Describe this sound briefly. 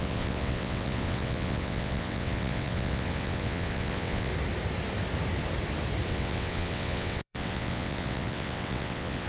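Loud, steady rush of fast-moving water, a full, even hiss from deep to high.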